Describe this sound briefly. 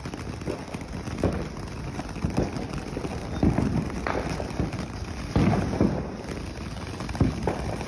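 Ground fountain firework spraying sparks with a continuous hiss, broken by irregular sharp pops and cracks.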